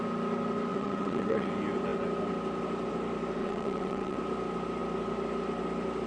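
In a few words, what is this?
vacuum pump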